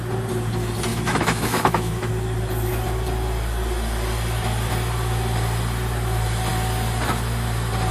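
Kubota KX040 mini excavator's diesel engine running steadily. About a second in comes a short cluster of knocks and clatter from a bucketful of dirt and stones dropping into a steel dump truck bed.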